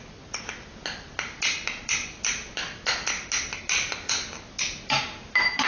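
Spoon clinking faintly against a small glass bowl, about three light clicks a second, while stirring cornstarch into cold water to make a slurry.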